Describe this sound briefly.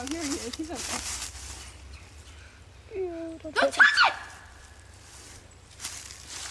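Footsteps rustling through dry leaf litter, with laughing and wordless voices.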